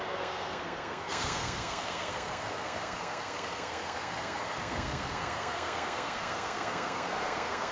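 Slow road traffic in a tunnel: a steady rumble and rush of engines and tyres echoing off the tunnel walls, heard from a slowly moving motorcycle. About a second in, a hiss rises suddenly and stays.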